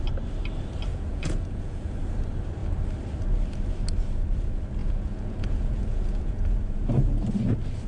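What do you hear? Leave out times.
Steady low road and engine rumble inside a car driving slowly on snowy streets.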